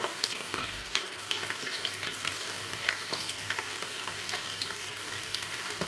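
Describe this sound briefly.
Flour-dredged squid rings deep-frying in hot oil: a steady crackling sizzle, with frequent sharp little pops and clicks.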